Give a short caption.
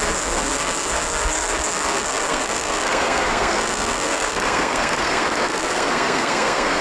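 Shallow rocky river running steadily over stones, an even rushing.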